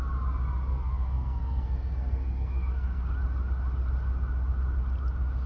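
Baitcasting reel's spool whining as line pays out on a cast, its pitch falling steadily as the spool slows. From about two and a half seconds in, a repeating warbling whine follows as the reel is cranked. Wind rumbles on the microphone underneath.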